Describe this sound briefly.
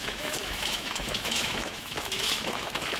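Footsteps of several people walking briskly on a dirt and gravel road, a busy run of crunching steps.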